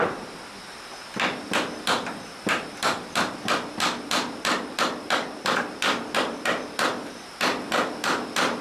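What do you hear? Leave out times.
A hammer nailing wooden wall boards.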